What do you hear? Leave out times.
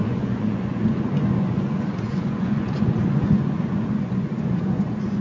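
Steady engine and tyre noise of a car driving on an open road, heard from inside the cabin.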